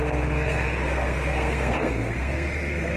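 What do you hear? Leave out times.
Excavator's diesel engine and hydraulics running steadily under load as the dredging bucket works.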